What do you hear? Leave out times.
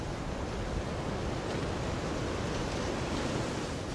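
A steady rushing noise.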